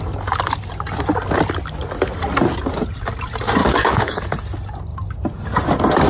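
A shovel scraping and digging into soil in a plastic wheelbarrow tub, the soil sliding and pouring, in several bursts. The loudest strokes come about three and a half seconds in and again near the end.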